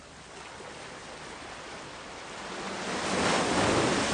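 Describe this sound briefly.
Ocean surf: waves breaking and washing in.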